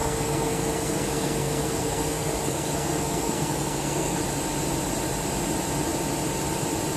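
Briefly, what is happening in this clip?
SCR Comp SCR50M rotary screw air compressor running: a steady machine hum with an even hiss and a humming tone.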